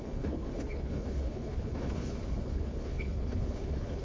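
Steady low rumble of a car rolling slowly along a paved road, heard from inside the cabin, with a short low thump near the end.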